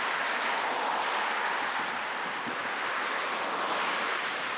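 Ocean surf breaking and washing in a steady rush that swells a little and eases, with wind buffeting the microphone.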